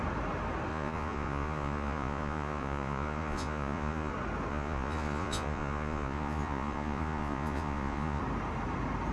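Steady cabin noise of an Airbus A330 in flight, the even rush of engines and airflow, with two light clicks about three and a half and five and a half seconds in.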